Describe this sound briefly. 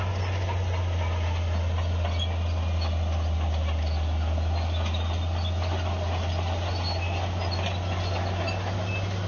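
Shantui bulldozer's diesel engine running steadily with a deep drone, with clanking and rattling from the tracks and the rock fill it pushes.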